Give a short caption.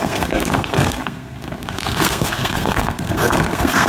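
Kraft-paper padded mailing bag being handled, crinkling and rustling in two spells with sharp crackles.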